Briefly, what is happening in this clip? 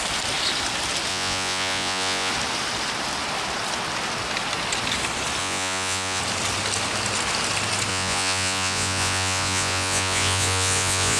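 Steady wind noise on the microphone, an even hiss with no break.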